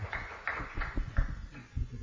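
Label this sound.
applause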